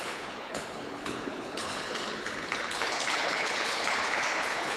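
Audience applauding a figure skater during her program, the clapping swelling and loudest from about halfway in.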